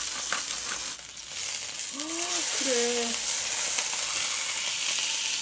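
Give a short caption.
A thick slab of hanwoo striploin steak searing in a hot frying pan.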